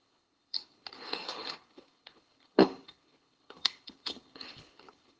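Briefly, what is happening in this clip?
Intermittent clinks and knocks of metal cookware and utensils.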